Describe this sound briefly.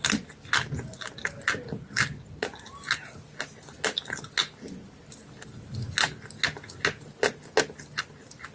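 A person biting and chewing pieces of chalk close to the microphone: sharp, dry crunches come irregularly, sometimes several in quick succession, with short pauses between bites.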